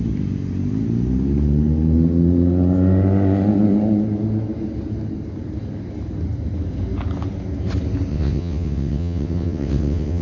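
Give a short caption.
Road vehicles driving past on a town street, their engine note swelling and fading as they pass.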